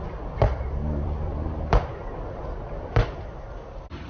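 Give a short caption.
Basketball dribbled on an asphalt path.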